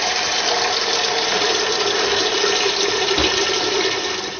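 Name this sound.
water tap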